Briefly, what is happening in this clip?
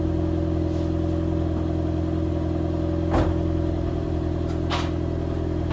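Honda CRX engine idling steadily while warming up after sitting unstarted for months.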